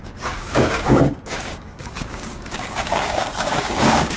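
Thin plastic wrapping rustling and crinkling as a cooking pot is lifted out of its cardboard box and unwrapped. A few short handling noises come in the first second or so, and the rustle grows denser in the second half.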